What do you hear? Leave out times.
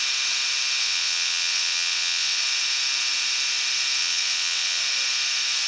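Vertical milling machine with a 5/16-inch end mill cutting out the metal part's centre, the machining heard sped up as a steady, high whine.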